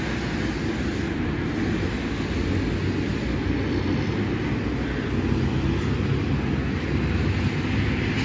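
Road traffic passing: engines of trucks, a bus and cars making a steady low rumble.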